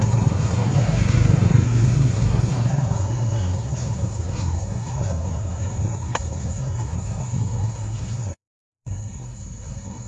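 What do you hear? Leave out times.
A motor vehicle's engine running, a steady low rumble that slowly fades.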